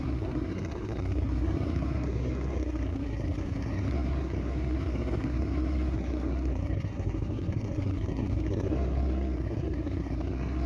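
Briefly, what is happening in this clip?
Off-road vehicle engine running steadily.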